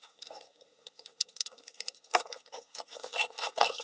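Small clicks and scrapes from a screwdriver working screws out of a car amplifier's aluminium case and the circuit board being worked loose from it, with one sharper click a little past halfway.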